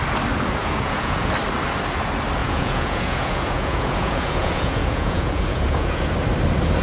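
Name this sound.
diesel locomotive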